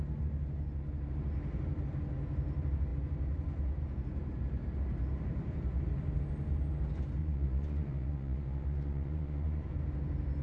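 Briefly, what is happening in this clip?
Scania L94UB bus's rear-mounted 9-litre five-cylinder diesel engine running as the bus drives along, heard from inside the passenger cabin as a steady low drone that changes a little in pitch now and then.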